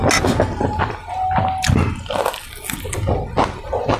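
Close-up eating sounds: chewing and crunching food, with sharp clicks of a fork and spoon against a steel plate.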